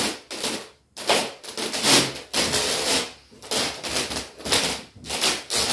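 Irregular rustling and scuffing, about two or three sounds a second, from a person in a stiff brocade costume and leather boots moving and turning on bare wooden floorboards.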